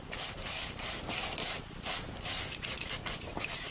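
Bristle paintbrush being worked back and forth over the EPO foam of an RC airplane fuselage, brushing on a wet coat of polycrylic finish: a run of quick, scratchy strokes, a few a second.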